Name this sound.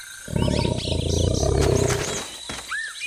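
tiger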